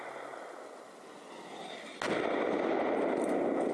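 Machine-gun fire in rapid bursts: one burst ends just after the start and another begins near the end. About two seconds in, a heavy mortar round goes off in a sudden loud blast that rolls on for about a second and a half.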